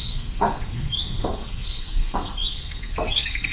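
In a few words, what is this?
birdsong soundtrack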